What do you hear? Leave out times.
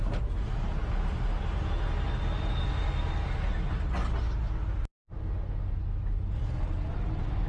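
Old GM squarebody pickup's engine running hard, heard from inside the cab, with the cab rattling and creaking over the rough dirt track.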